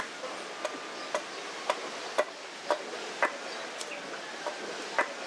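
A hand tool striking timber in sharp, regular taps, about two a second, as wood is worked by hand.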